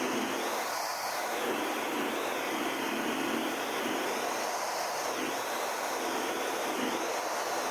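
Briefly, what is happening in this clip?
Steady jet roar and rushing air inside the cockpit of a CT-114 Tutor jet in flight, from its single J85 turbojet, with a higher whine above it that wavers gently up and down.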